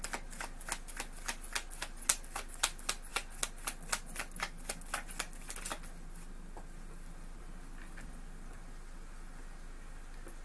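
A tarot deck being shuffled by hand: a quick, even run of card slaps, about four a second, for some six seconds, then only a few scattered ones.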